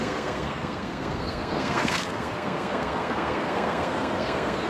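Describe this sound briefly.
Shallow river water running steadily over a stony bed, a continuous rushing babble, with a few brief knocks and clicks.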